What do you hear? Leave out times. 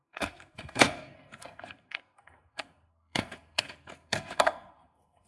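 Small plastic toy ball claw machine being played: its buttons click and plastic balls clatter as they drop into the tray.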